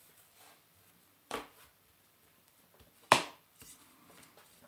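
Pastry dough being turned over and rolled out with a thin wooden rolling pin on a floured granite countertop: two sharp knocks, about two seconds apart, with the second louder, and faint rubbing of hands and dough between them.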